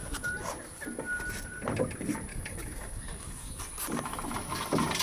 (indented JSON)
{
  "title": "Angostura-San Sebastián, Magdalena, Colombia - Paso del caño",
  "date": "2022-04-29 10:38:00",
  "description": "Una chalupa empujada a remo conecta el corregimiento de El Horno con el de Angostura. El capitán trabaja todos los días de 5AM a 7PM.",
  "latitude": "9.30",
  "longitude": "-74.40",
  "altitude": "19",
  "timezone": "America/Bogota"
}